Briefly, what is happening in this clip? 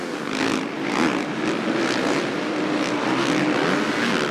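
Several 450-class supercross motorcycles racing, their engines running together as a steady drone whose pitch rises and falls with the throttle.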